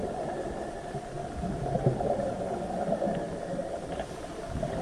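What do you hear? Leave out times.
Muffled underwater noise recorded on a reef: a steady rushing haze with a few faint clicks.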